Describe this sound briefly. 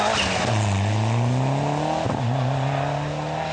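Rally car engines being driven hard flat out, the pitch climbing and dropping again and again through gear changes, in about three separate passes broken by sudden cuts.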